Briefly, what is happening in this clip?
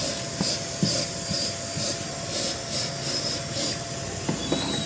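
Vacuum cleaner running with a steady whine as its hose nozzle sucks at a car's floor and seat pocket; the rushing suction noise rises and falls as the nozzle moves, with scattered small clicks and taps.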